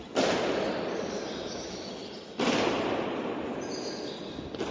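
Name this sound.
footsteps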